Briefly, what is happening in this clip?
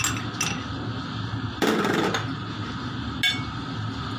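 Clinks and knocks of a spoon and porcelain dishes on a stainless-steel kitchen counter while a stuffing is mixed, over a steady background hum.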